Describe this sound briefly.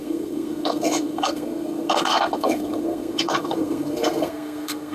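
Light scraping and tapping as fingers and a metal spatula press crumbs onto a cake on a metal baking tray.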